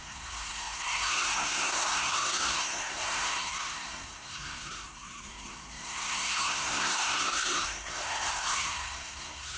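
Mobula 8 micro FPV drone's 1103 brushless motors and small propellers whining in flight. The pitch wavers up and down as it manoeuvres, and it grows loud twice.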